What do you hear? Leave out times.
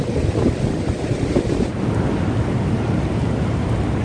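Wind rumbling on the microphone over the wash of seawater flooding the ground in a sea surge, a steady noise with no tune or voice.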